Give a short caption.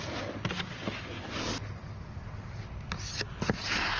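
Snowboard sliding and scraping over packed snow, with a few sharp knocks.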